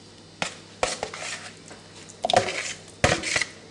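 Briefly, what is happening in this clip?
A metal spoon mixing raw minced meat in a bowl.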